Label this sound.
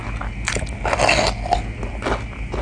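eating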